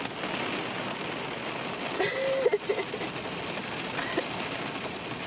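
Steady rain falling on a car's roof and windows, heard from inside the cabin as an even hiss.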